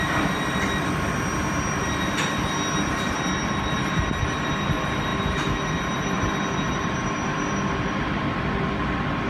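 Thameslink Class 700 electric multiple unit standing at the platform, its on-board equipment giving a steady hum with high, steady whining tones, the highest fading out about two-thirds of the way through.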